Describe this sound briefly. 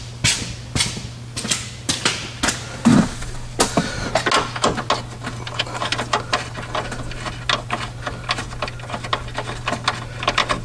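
Hand ratchet wrench clicking as a terminal nut is run down on a battery cable.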